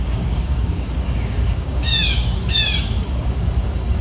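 A bird calling twice, two short calls less than a second apart near the middle, over a steady low background hum.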